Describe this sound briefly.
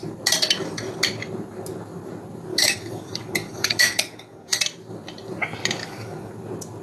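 Metal spoon clinking and knocking again and again against a jar and the rim of a stainless steel pot as sour cream is scooped out and tapped off into the pot.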